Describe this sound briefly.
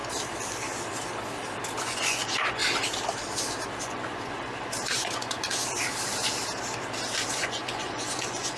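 Pages of a paper magazine being turned and pressed flat by hand: soft paper rustling with a few short, sharp snaps.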